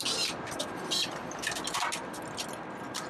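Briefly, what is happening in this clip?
A few short metallic clicks and rattles from a road bike's drivetrain as the front shifter is worked and the chain drops onto the small chainring. The last is the loudest.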